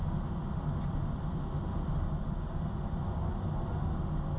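Excavator engine running steadily with a low hum.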